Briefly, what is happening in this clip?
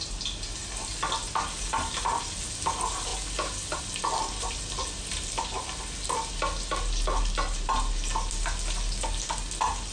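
Chopped garlic sizzling in hot oil in a pot, with a cooking spoon scraping and knocking against the pot as it is stirred.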